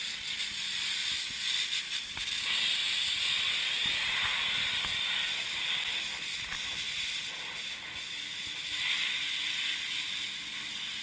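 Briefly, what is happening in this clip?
High-pressure washer lance jetting water onto a ship's cooler tube bundle: a steady hissing spray that swells and eases as the jet moves over the tubes.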